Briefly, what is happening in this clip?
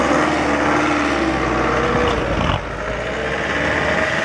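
Suzuki Jimny's engine revving hard under load while it tows a heavier Range Rover on a strap, its pitch wavering up and down.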